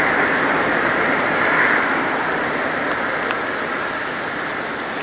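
Steady rushing noise that slowly fades, with a faint click about three and a half seconds in.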